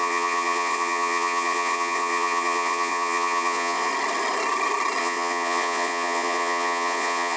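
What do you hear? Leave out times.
HG-P408 RC Humvee running, a steady mechanical whirring from its drive heard from inside the cab.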